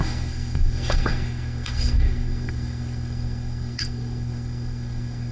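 Light taps and clicks of a metal tool and fingers handling a box mod's coil deck, then one sharp click about four seconds in, over a steady low hum.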